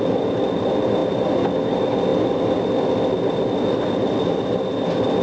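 English Electric Class 20 diesel locomotive running under way, its eight-cylinder turbocharged engine giving a steady drone with a constant high whine over it.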